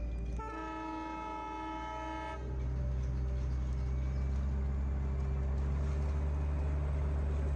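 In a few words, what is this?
diesel locomotive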